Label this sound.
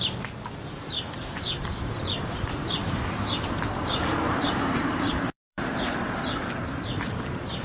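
bird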